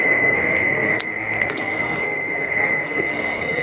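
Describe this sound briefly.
A cricket trilling steadily on one high pitch.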